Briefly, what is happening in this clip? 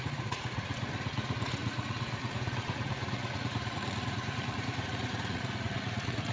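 TVS Victor's single-cylinder engine idling steadily. It keeps running without cutting out now that the broken main power wire has been joined.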